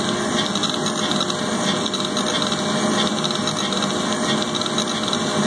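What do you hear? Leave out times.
Laser engraving machine running as it etches a glass plate, its head sweeping back and forth. Steady mechanical whir throughout.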